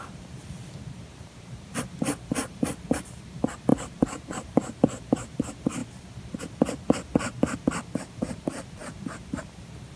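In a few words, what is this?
pencil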